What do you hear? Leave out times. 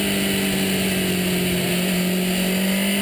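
Motorcycle engine running under way, heard from an onboard camera.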